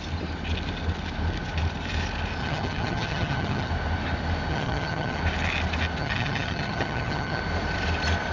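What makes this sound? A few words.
diesel locomotive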